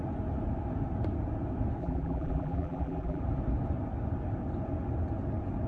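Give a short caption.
Steady low rumble with a faint even hum inside the cabin of a Tesla Model S P100D, with a couple of faint ticks.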